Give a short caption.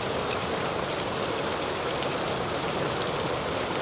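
Steady rain falling, with scattered single drops ticking close by.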